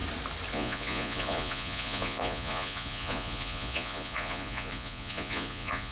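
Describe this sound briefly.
Battered chicken pieces deep-frying in hot oil in a kadai: steady sizzling and crackling.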